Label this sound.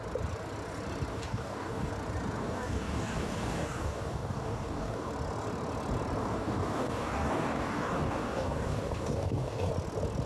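bicycle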